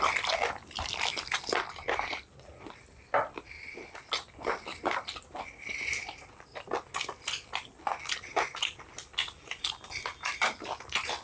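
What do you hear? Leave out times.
Two people chewing and biting into fried chicken lollipops close to the microphone: many short, irregular wet mouth clicks.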